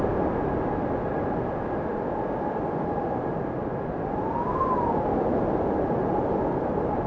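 Strong gusty wind blowing over a phone's microphone in the aftermath of a hurricane. Through the wind, a faint tone rises and falls back once about four and a half seconds in.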